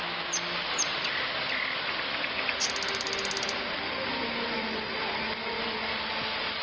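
Steady rushing hiss of many fountain water jets spraying and falling back into a pool. A few bird chirps sound near the start, and a short buzzing trill comes about two and a half seconds in.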